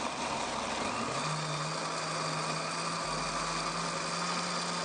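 Electric kitchen blender running, blending a liquid mixture of guava, water, sweetened condensed milk and sugar into juice. The steady motor noise carries a hum that settles in about one and a half seconds in, and the sound cuts off suddenly at the end.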